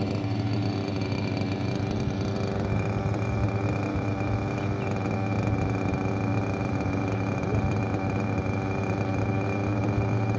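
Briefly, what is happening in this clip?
A small engine running steadily, holding a constant pitch.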